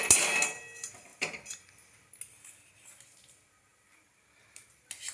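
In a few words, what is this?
spoon and pan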